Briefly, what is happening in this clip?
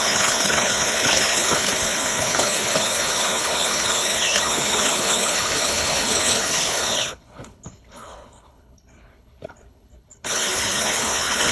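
Cordless drill running steadily under load as a long bit bores a bolt hole through a wooden beam.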